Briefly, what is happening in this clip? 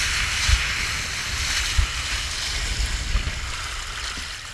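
Wind buffeting the action camera's microphone in a low rumble with frequent thumps, over the steady hiss of a kiteboard planing across choppy water and throwing spray.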